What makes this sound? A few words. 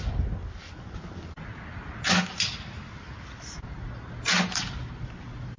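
air rifle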